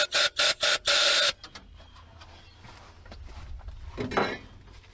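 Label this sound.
truck engine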